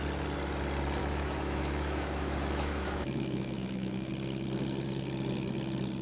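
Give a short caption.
Fiat 352C Montagna crawler tractor's four-cylinder engine running steadily while the tractor works a rear rotary tiller through dry soil. The tone jumps abruptly several times.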